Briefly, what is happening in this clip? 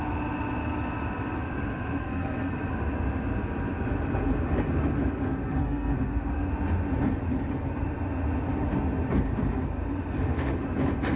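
Tokyo Metro 03 series chopper-controlled subway car running, heard from inside the car: a steady rumble of wheels and motors with steady hums.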